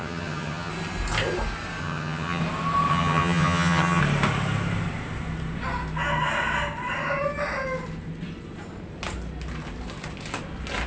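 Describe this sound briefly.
Plastic vinyl wrap film crackling and clicking as it is stretched and pressed onto a scooter's front panel.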